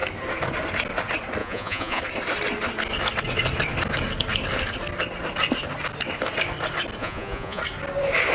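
Close-miked eating sounds: wet, clicky chewing and lip-smacking, with fingers squishing rice and chicken curry gravy on the plate. The sound is louder near the end, as a handful of rice goes to the mouth.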